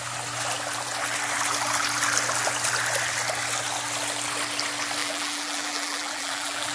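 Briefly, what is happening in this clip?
Steady running water, like a stream or trickle, with a steady low hum underneath.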